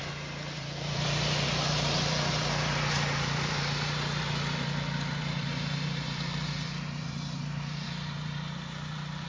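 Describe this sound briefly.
Zero-turn riding mower's engine running steadily as it tows a lawn sweeper.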